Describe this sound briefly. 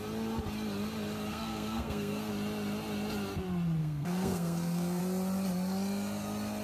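Suzuki Samurai engine working hard under load as the jeep climbs a muddy bank, held at high revs with two brief dips.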